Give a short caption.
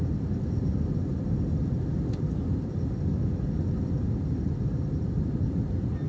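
Steady low rumble of an Airbus A321's engines and rushing air, heard inside the passenger cabin during the climb after takeoff.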